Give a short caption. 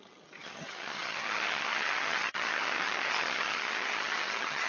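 Tennis spectators applauding after a point.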